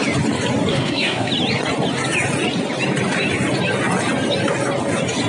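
A dry red sand clod crumbling in the hands, the loose sand trickling and pouring through the fingers with a soft, gritty rustle. Birds chirp throughout, and there is one sharp click about two seconds in.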